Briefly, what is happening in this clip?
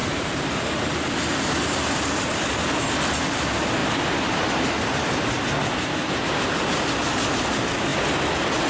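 Freight train of autorack cars rolling past close by: a steady roar of steel wheels on rail.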